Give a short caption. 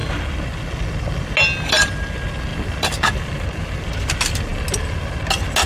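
Twig fire crackling in a small folding stove under a stainless steel cup, over a steady low background. A few sharp pops come through.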